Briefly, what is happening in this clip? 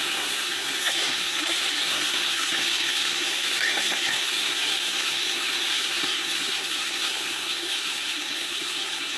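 Hot pressure cooker pot sizzling and hissing as water is poured in, the sizzle slowly dying down.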